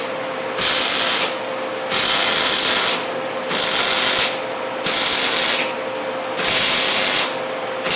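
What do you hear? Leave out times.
MIG welder striking its arc again and again on a sheet-metal seam, stitch-welding it.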